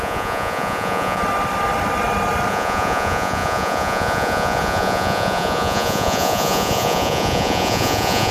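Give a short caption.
ŠKODA-built class 240 'laminátka' electric locomotive pulling away with a passenger train and coming past, getting steadily louder.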